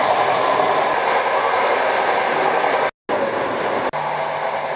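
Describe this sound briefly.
Steady rumble and rush of a moving passenger train heard from inside the carriage, with a low hum in places.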